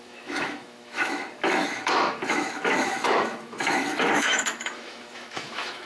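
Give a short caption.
Metal clinking and rattling of a lathe collet being changed in the spindle nose of a South Bend lathe, in three bursts of clatter, over a faint steady hum.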